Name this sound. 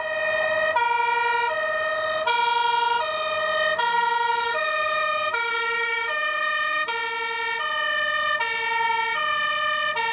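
fire engine siren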